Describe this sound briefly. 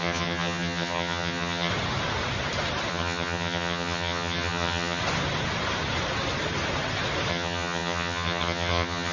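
Heavy rain falling steadily onto corrugated metal roofs, a continuous even hiss with no breaks.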